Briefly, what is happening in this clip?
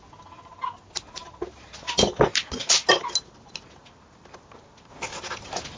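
Light handling knocks and clicks as small wooden pieces are moved and pressed into place on a clamped glue-up.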